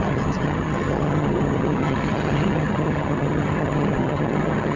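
Steady, loud rushing noise of wind buffeting the microphone while riding along a road, mixed with vehicle and road noise.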